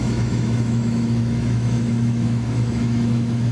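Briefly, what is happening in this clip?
Cabin noise of a Boeing 717 on final approach: a steady roar of airflow and the tail-mounted Rolls-Royce BR715 turbofans with a low hum.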